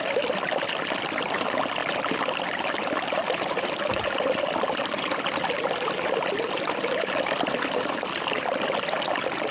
The brook flows into the river Solza, Severodvinsk, Russia - The brook flows into the river Solza
The brook flows into the river Solza.
Recorded on Zoom H4n.
Журчание ручья впадающего в реку Солзу.